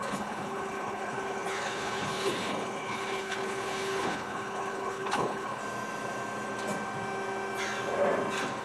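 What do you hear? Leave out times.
Amada HFB-125 hydraulic press brake being cycled: the hydraulic pump hums steadily while the machine runs through its program, with a few sharp clicks and several swells of rushing noise.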